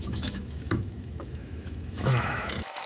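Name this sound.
spray can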